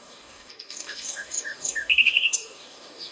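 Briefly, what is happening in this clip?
Common nightingale singing: a run of varied phrases separated by short pauses, made of fast trills, rapidly repeated notes and gliding whistles.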